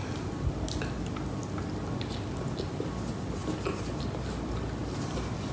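Chewing a mouthful of biryani rice and chicken masala eaten by hand: soft, wet mouth clicks and squishes, with a sharper tick about half a second in.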